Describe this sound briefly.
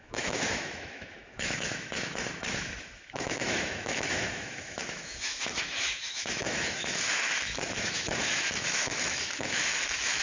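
Consumer firework cake firing a long rapid volley: shot after shot of launch thumps and aerial bursts. In the later part the shots run together with a dense hissing crackle of bursting stars.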